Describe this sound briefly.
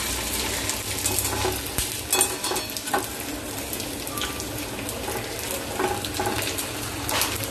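Papads deep-frying in hot oil in a steel kadhai: a steady sizzle with many small crackles throughout.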